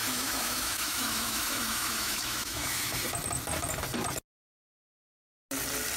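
Manchurian sauce with onions and green peppers simmering in a pan, a steady faint bubbling hiss. About three and a half seconds in comes a quick run of sharp clicks and scrapes as a spoon stirs in cornstarch slurry. The sound then drops out for about a second before the simmering returns.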